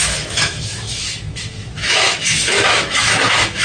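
A sheet of pattern paper rustling as it is shifted, then large scissors cutting through the paper in several snips from about two seconds in.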